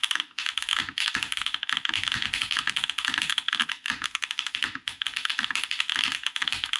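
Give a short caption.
Fast, continuous typing on a Daji Ocho Cuatro TKL custom mechanical keyboard with a top-mounted aluminium plate, lubed and filmed JWK Alpaca V2 linear switches and GMK keycaps.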